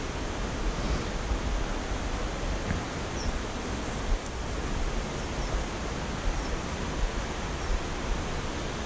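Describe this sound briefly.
Steady rushing noise with an unsteady low rumble underneath, and a few faint short high chirps.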